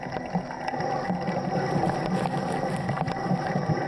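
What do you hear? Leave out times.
Bicycle ridden over a bumpy dirt trail.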